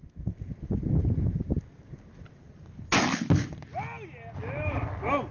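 A 7mm-08 rifle shot followed about a third of a second later by the boom of a Tannerite target exploding, a little past halfway through. A person's voice follows, rising and falling in whoops or laughter.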